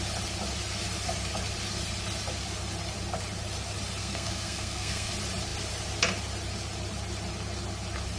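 Vegetables stir-frying in a wok over a gas burner: a spatula scrapes and taps the pan over a steady low hum, with one sharper clink about six seconds in.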